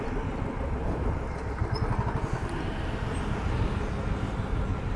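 Royal Enfield Classic 350's single-cylinder engine running at low speed as the motorcycle slows toward the curb, heard from the rider's seat.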